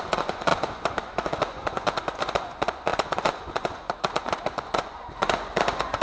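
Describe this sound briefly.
Fireworks display.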